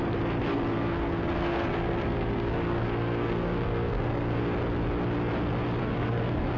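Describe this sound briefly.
Freshly tuned-up Rusi Bantul scooter engine running at cruising speed under loud wind rush on the handlebar camera.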